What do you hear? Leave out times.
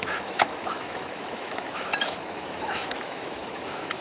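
Pan of food bubbling over a wood fire, with scattered light clicks and clinks.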